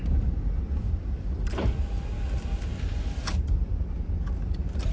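Car driving slowly, heard from inside the cabin: a steady low rumble of engine and road. A couple of light knocks come about two seconds in and again a second and a half later.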